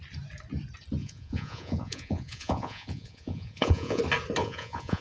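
Scattered light knocks and clicks of dry sticks being handled and pushed into a small wood cooking fire, with a livestock animal calling briefly about four seconds in.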